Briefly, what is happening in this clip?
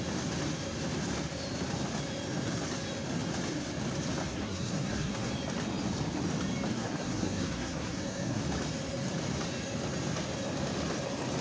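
Freight cars of a mixed freight train, boxcars and tank cars, rolling by at steady speed: steel wheels clattering over the rails in a continuous clickety-clack, with a faint steady wheel squeal under it.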